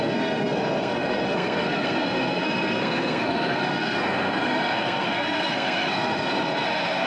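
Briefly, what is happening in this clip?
Twin-engine US Air Force C-20 (Gulfstream) jet taking off: a continuous jet roar with high whining tones that fade as it goes.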